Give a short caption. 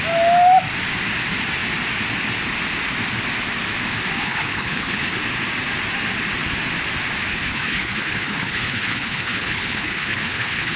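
Waterfall water rushing and splashing over a rock slope, a steady, even roar of white water.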